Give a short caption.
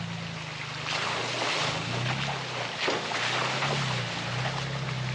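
Ford Bronco engine running through an AWE 0FG cat-back exhaust at low speed, the note rising and falling a few times with the throttle. Tyres splash and slosh through a muddy puddle, with scattered sharp splashes.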